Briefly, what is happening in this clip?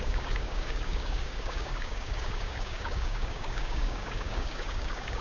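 Steady rushing water ambience with a low rumble underneath.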